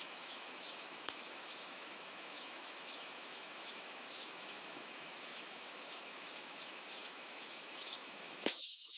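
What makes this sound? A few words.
insects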